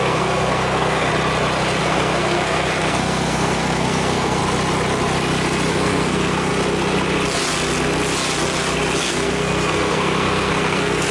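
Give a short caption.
Power King stump grinder running steadily under power, grinding a dried ash stump.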